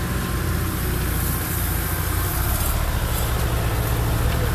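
Engine running steadily with a low, even drone as a small farm tractor tows a stuck 4x4 out of the mud on a strap.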